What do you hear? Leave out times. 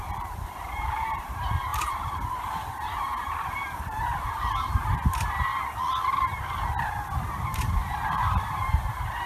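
A continuous chorus of many common cranes trumpeting overhead as migrating flocks pass.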